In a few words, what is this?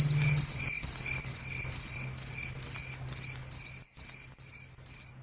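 cricket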